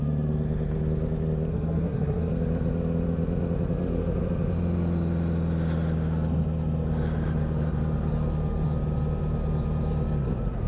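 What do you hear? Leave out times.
2009 Honda CBR1000RR inline-four engine and exhaust running hard under way, its pitch slowly rising and falling.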